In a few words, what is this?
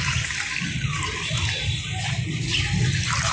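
pouring liquid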